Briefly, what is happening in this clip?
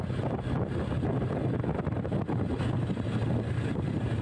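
Sport motorcycle's engine running steadily while riding, under heavy wind noise buffeting the microphone.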